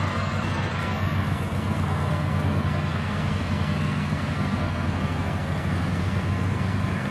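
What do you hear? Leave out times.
Light aircraft piston engines running at low taxi power, a steady low drone.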